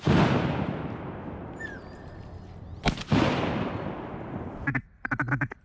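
Two shotgun shots about three seconds apart, each followed by a long echo that fades over a couple of seconds. Then a quick run of duck quacks, coming faster near the end.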